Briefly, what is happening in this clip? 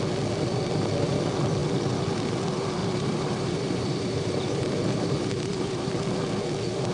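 Steady rumbling drone of a rocket missile in flight, with a faint wavering hum running through it, heard on an old film soundtrack.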